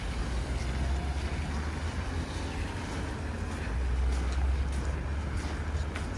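Street ambience: a steady low rumble of traffic and wind on the microphone, with the rumble swelling about three and a half seconds in.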